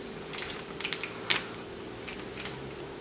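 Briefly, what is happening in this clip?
Plastic sauce sachets crinkling and being torn open and squeezed by hand: faint scattered rustles and small clicks.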